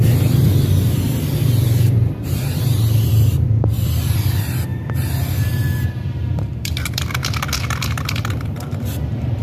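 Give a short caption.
Aerosol spray can hissing as it is sprayed over a framed canvas painting, in long sprays with brief breaks.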